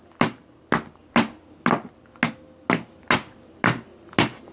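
Tap shoes striking a wooden board in an even rhythm of sharp taps, about two a second, as a child practises a toe-touch tap exercise. Near the end two taps come close together.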